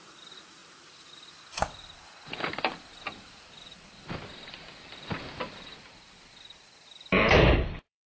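A single sharp click, the bedside lamp being switched off, then a few scattered groups of soft knocks. Near the end comes a loud bang of about half a second, which cuts off suddenly.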